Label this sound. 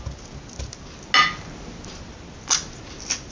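handling noise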